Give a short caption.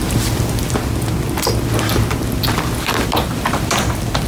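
Kittens eating soft wet food from a plate: faint, irregular smacking and chewing clicks.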